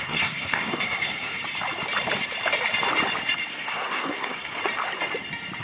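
Shallow sea water lapping at a sandy shoreline: small, irregular splashes and trickles over a steady hiss.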